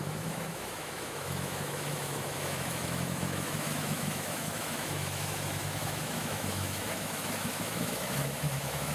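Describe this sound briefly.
Land Rover Discovery engines pulling under load through fords, with water rushing and splashing around the wheels. It opens with a loud hissing spray as one vehicle charges into the water, and the engine note rises and falls as the drivers work through the crossings.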